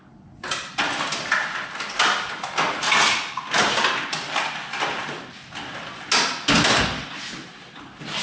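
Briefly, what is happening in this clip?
Metal tool chest drawers sliding open and shut, with tools clattering inside them and a few louder knocks.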